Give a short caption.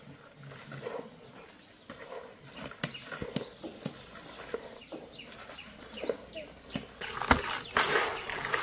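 Hands stirring and scooping dry puffed rice in a plastic basin.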